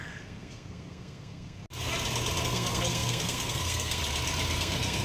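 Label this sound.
machine hum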